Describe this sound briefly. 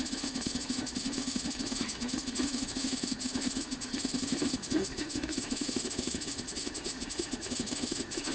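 Stepper motors of a homemade pen plotter driving the pen carriage as it draws, a steady buzzing chatter of rapid steps.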